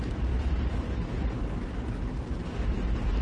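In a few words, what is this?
hammer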